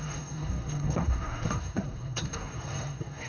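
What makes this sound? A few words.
knocks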